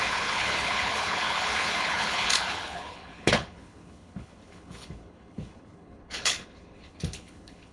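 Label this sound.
hub motor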